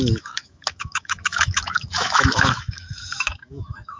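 Water splashing and trickling, with scattered small clicks.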